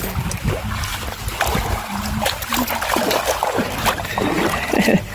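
Shallow seawater washing and trickling at the shoreline, with a few faint clicks, and a brief voice sound about five seconds in.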